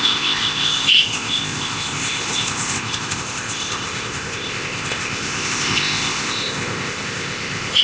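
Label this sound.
street traffic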